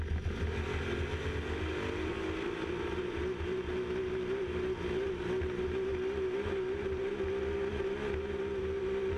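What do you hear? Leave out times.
Grand Prix racing hydroplane's engine heard from inside its own cockpit, running hard at racing speed.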